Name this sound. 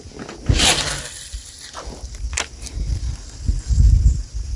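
clicks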